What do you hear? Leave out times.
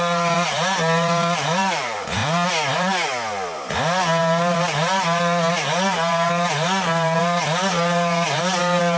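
Two-stroke petrol chainsaw ripping a suren log lengthwise, the engine running under load with its pitch wavering as the bar cuts.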